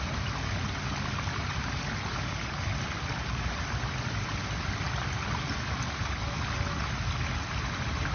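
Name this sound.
background noise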